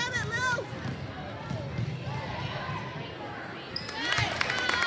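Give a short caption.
Basketball bouncing on a hardwood gym floor during play, with voices echoing in the hall.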